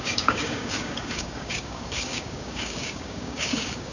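Karve aluminium double-edge safety razor scraping through stubble under shaving lather, in a series of short, faint, scratchy strokes, roughly three a second.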